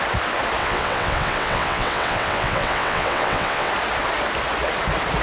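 Steady rush of flowing water in a small, shallow stream.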